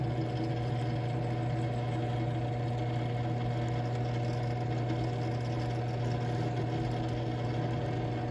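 Drill press running steadily with a constant motor hum while its twist bit cuts down through a grade 2 steel bolt.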